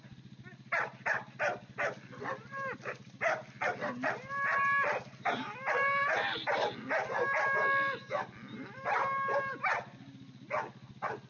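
Cattle bawling in drawn-out calls, four of them from about four and a half seconds in, among many short, sharp animal calls that are typical of a dog barking while it works the herd.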